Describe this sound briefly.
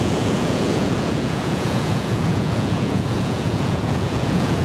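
Strong wind blowing across the microphone: a steady rushing noise, heaviest in the low end.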